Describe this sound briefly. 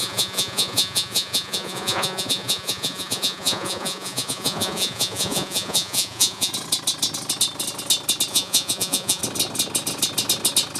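Suzuki LT500R Quadzilla's 500 cc two-stroke single idling through an FMF Fatty expansion chamber and Powercore silencer, its exhaust firing in a rapid, steady beat.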